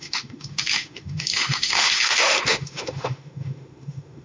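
Hockey trading cards handled and shuffled through by hand: soft clicks and light rustling of cards sliding against one another, thickest about one and a half seconds in and easing off after about three seconds.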